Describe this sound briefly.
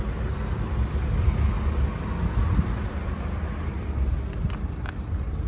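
Steady low rumble of a stationary car running, with a rushing hiss that swells and fades several times and a few light clicks.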